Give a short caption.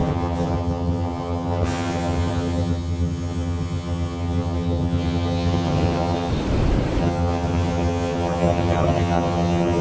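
Ocean surf washing up a beach, with heavy wind buffeting the microphone. It starts abruptly after a moment of silence.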